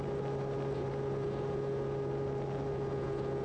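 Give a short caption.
Electric brushless motor and propeller of an E-flite Turbo Timber Evolution RC plane whining steadily in flight over a rushing noise.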